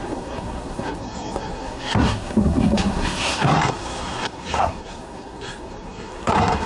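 Knocks and clatter of workshop handling: a plastic glue bottle set down on a concrete floor and cedar pieces and tools moved. Three sharp knocks come about two, three and a half and six and a half seconds in, with scraping and rustling between the first two.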